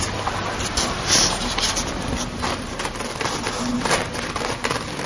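Light scratchy rustling and pattering: a Syrian hamster's claws scrabbling over a fabric cushion and duvet, many small scrapes in quick succession.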